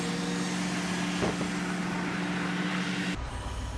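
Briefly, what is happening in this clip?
Heavy vehicle engines running with a low rumble and a couple of sharp clunks.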